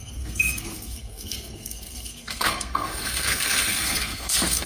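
Metal baking sheet handled on a stone countertop: a clank about halfway through, a scraping slide, and another sharp clank near the end.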